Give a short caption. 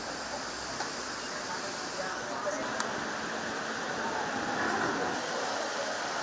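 Indistinct background chatter of several people over steady room noise in a busy hall.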